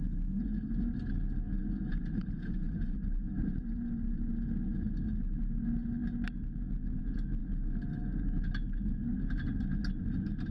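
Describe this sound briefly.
Heard from inside the cabin, a BMW E46 Compact rally car's engine is under hard load, its pitch climbing and dropping again and again with the gear changes. Many sharp ticks run through it, typical of gravel flung against the car's underside.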